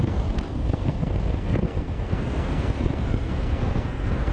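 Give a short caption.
Steady heavy wind noise on the microphone of a camera mounted on a moving motorcycle, a constant rushing with most of its weight low down.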